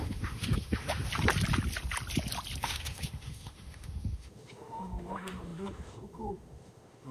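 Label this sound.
water splashing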